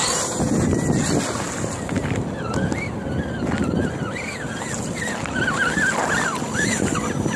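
Axial SCX10 RC crawler's electric motor and drivetrain whining as it drives, the pitch rising and falling with the throttle, with a faint steady high-pitched whine under it and some rumbling from the tyres on the wet ground.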